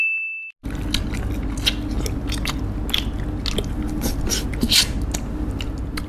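A single bright ding at the start that rings for under a second while all other sound drops out, then close-up eating sounds: chewing, lip-smacking and slurping of samgyetang chicken, with sharp clicks, the loudest about five seconds in.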